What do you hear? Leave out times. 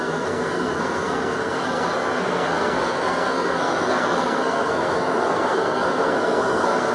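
An R62 New York City subway train running through a tunnel, heard from inside the car: a steady rumbling running noise that grows slightly louder.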